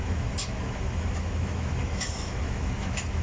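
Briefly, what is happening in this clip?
A wrench clicking and clinking against the nut on the top mount of a truck's air spring, about five sharp metallic clicks spread out over a steady low hum.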